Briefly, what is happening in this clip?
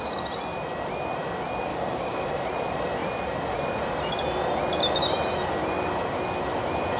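An approaching train, its rumble growing steadily louder throughout.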